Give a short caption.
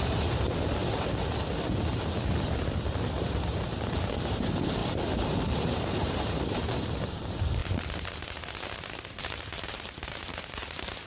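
Two ground fountain fireworks burning at once.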